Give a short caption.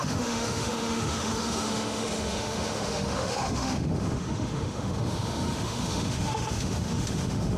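Crab boat's engine running, with wind buffeting the microphone.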